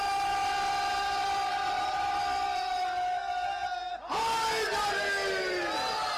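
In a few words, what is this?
singing voice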